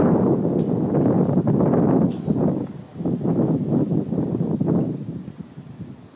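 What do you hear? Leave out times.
Wind buffeting the microphone in three swelling gusts.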